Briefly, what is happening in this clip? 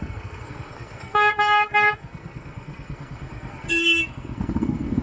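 A motorcycle engine running.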